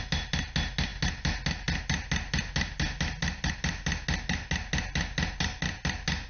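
Light peening of a hand-forged steel sickle edge: a ball-peen hammer strikes the blade on a peening anvil made from an old sledgehammer head, in rapid, even blows about four or five a second, each with a metallic ring. The hammering thins the worn cutting edge and draws material out to it before honing.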